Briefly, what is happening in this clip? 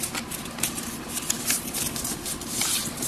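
A square of origami paper being folded and creased by hand: irregular rustling and crinkling, with many short crisp clicks as the folds are pressed flat.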